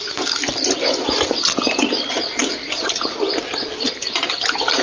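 Scattered soft clicks and scrapes of metal spoons against a metal cooking pot and of people eating.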